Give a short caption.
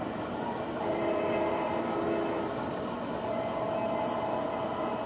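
A Metrolink train's Nathan K5LA five-chime air horn sounding a series of long chord blasts, heard from aboard the train over the steady running rumble of the cars.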